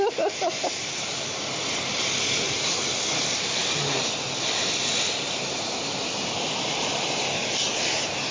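Steady hiss of a water spray jet washing an orchid pot and its plants, running evenly without a break.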